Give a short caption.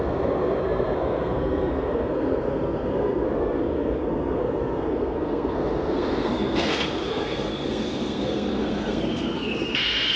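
Jet airliner landing.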